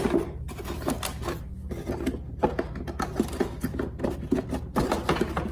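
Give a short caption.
Plastic air filter housing cover of a 2012 Volkswagen Passat being handled and pressed into place by hand: a scatter of small hard plastic clicks and knocks in several clusters as the cover is seated to clip in.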